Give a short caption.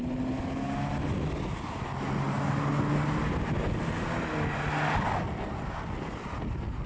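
Road traffic: cars driving past, tyre noise with the hum of engines coming and going as vehicles pass.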